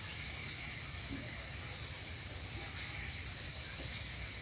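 Insects singing in one steady, unbroken high-pitched drone, heard faintly.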